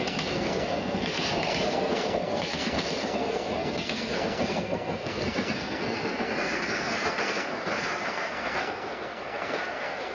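Class 614 diesel multiple unit running past close by: a loud, steady rumble of wheels on rails with clusters of clickety-clack as its wheels cross rail joints.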